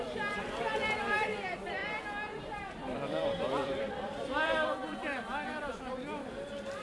Favoriten, Wien, Österreich - farmers market
pitchman on the farmers market, vienna, 10th district - recorded with a zoom Q3